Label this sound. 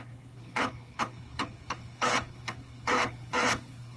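floppy drive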